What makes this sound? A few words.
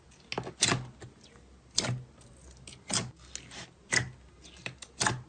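slime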